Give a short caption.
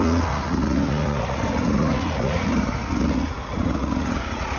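Beta 300 RR single-cylinder two-stroke enduro motorcycle engine being ridden, revving up and falling back again and again with short gaps between throttle bursts.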